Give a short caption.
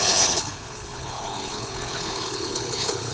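2002 KTM SX 250 two-stroke dirt bike engine revving as the bike rides through loose sand, the pitch rising and falling with the throttle.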